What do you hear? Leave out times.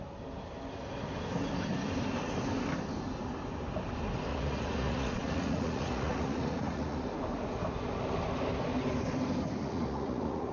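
ČD class 754 'Brejlovec' diesel-electric locomotive arriving, its diesel engine running loud over a deep rumble.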